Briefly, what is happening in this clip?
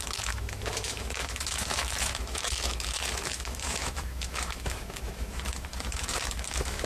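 A cloth bandage being wound tightly round a rolled-up fabric bundle, with irregular rustling and crinkling of cloth and plastic sheeting under the hands.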